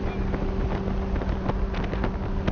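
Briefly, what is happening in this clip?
Caterham Seven's engine droning at a steady cruise, its pitch holding level, heard from the open cockpit with heavy wind buffeting on the microphone.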